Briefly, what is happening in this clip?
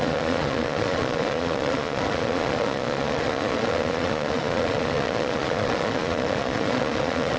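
Standing ÖBB Taurus electric locomotive, its cooling blowers and electrical equipment running with a steady hum and an even drone.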